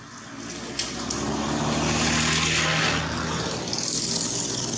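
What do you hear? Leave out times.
A motor vehicle passes on the road.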